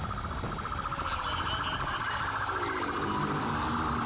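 Police motorcycle siren sounding a steady, rapidly pulsing high tone over the bike's engine running underneath.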